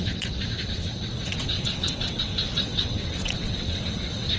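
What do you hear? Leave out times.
Daido Predator 200L baitcasting reel being cranked in short spells, its gears giving off rapid light ticking, with a few sharper single clicks.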